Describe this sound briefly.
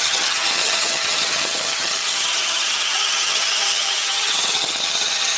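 Grinder with a cut-off wheel cutting through the metal frame of an old boat seat, running continuously with a high scraping hiss. Its motor whine sinks as the wheel bites into the metal.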